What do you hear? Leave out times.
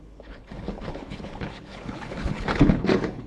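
Packing being pulled out of a cardboard box: a polystyrene foam insert and a plastic-bagged vacuum cleaner rustling, crackling and scraping against the cardboard.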